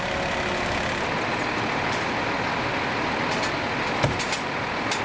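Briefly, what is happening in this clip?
Fire truck's mechanical siren winding down.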